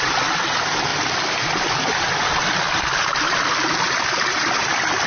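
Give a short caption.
A small spring stream trickling down a rock face.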